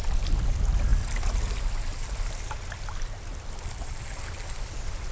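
Wind buffeting the microphone in a steady low rumble, with choppy water lapping against a small drifting skiff, and a few faint light ticks.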